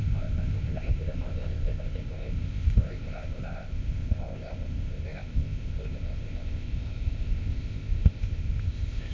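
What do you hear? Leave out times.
Steady low rumble of wind buffeting the microphone, with faint distant voices and a few sharp thuds.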